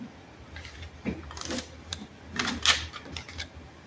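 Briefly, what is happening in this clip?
Handling noise: a few scattered rustles and light knocks as balls of yarn are moved in and out of clear plastic storage bins.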